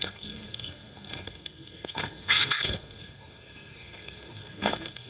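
Light clinks and small splashes from hands cleaning small fish in a steel bowl of water, the wrist bangles knocking against the bowl, with a louder clinking, splashing cluster about two and a half seconds in.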